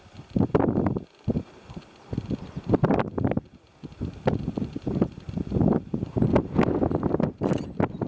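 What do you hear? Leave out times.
Wind buffeting the camera microphone in loud, irregular gusts.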